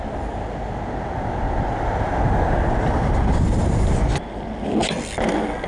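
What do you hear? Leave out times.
Bicycle tyres rolling on tarmac with wind on a helmet-mounted microphone.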